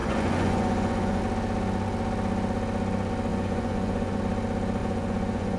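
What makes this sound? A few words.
tractor engine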